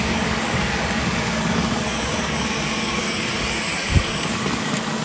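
Dyson V15 Detect cordless stick vacuum running steadily on a hard floor with its laser floor head: an even rush of suction air with a thin, steady high whine. One short knock about three and a half seconds in.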